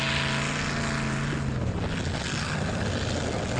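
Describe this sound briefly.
Lifted pickup truck engines revving as the trucks churn through a mud pit, the pitch rising and falling with the throttle.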